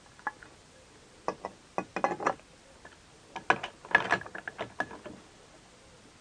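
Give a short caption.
Socket ratchet clicking in two short runs of rapid clicks.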